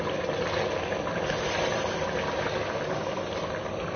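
Mutton and tomato masala simmering in an open pressure cooker: a steady bubbling hiss.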